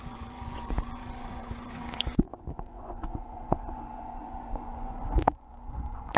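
An action camera going under water: about two seconds in, the sound suddenly turns muffled as it submerges, leaving low rumbling water noise and scattered knocks against the housing, with a steady hum underneath.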